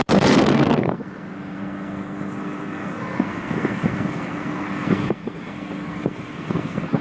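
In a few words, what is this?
traffic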